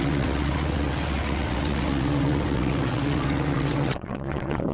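Four-wheel-drive vehicle's engine running steadily as it drives a trailer through a shallow creek, with water rushing and splashing. About four seconds in the sound turns suddenly muffled as water washes over the microphone.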